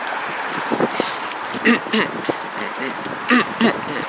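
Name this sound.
cough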